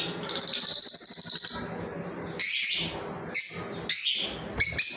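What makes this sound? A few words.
lovebird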